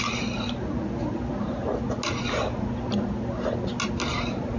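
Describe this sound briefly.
Metal chopsticks clicking and scraping against a ceramic plate while picking up noodles.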